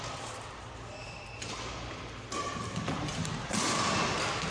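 Doubles badminton rally in a large hall: light racket hits on the shuttlecock and short squeaks from the court. About three and a half seconds in comes one loud, sharp impact that echoes around the hall.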